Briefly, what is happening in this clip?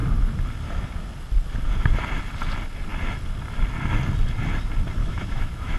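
Steady low rumble of wind buffeting the microphone over choppy water.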